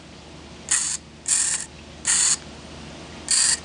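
Four short, raspy mechanical noises spread over a few seconds as the radio-control gear of a micro helicopter is worked by hand.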